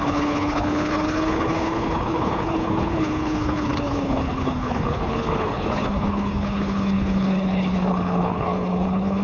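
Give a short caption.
A 2014 Honda CBR1000RR SP's inline-four engine at racing speed, with wind rushing over the microphone.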